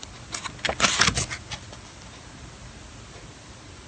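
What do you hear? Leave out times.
Pages of a K-pop album photobook being turned by hand.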